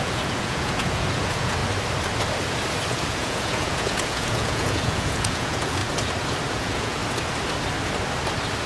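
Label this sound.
rain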